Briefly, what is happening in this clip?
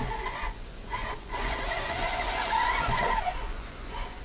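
1/24-scale micro RC crawler's small electric motor and gears whirring faintly as it crawls down a wooden obstacle.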